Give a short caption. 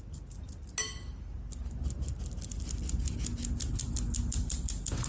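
Wire whisk beating a batter in a glass mixing bowl.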